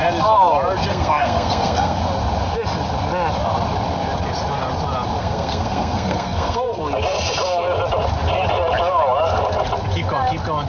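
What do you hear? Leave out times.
Steady road and engine noise inside a moving car, with indistinct voices talking over it now and then.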